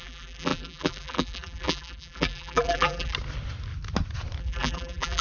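Hatchet splitting dry ash deadwood into kindling on a stump chopping block: about ten sharp knocks of steel into wood, roughly two a second and irregular, with a brief crackle of wood splitting apart about two and a half seconds in.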